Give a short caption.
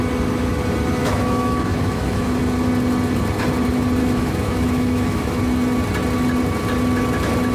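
Automatic horizontal hydraulic waste paper baler running: a steady hum from its motor and hydraulic pump with a faint even throb.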